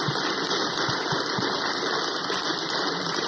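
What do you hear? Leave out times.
A congregation applauding: many hands clapping in a steady, dense patter that holds at one level throughout.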